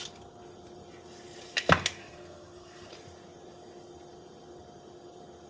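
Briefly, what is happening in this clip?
Scattered knocks and taps of hands and a utensil against a plastic mixing bowl as cookie dough is pinched out and rolled into balls.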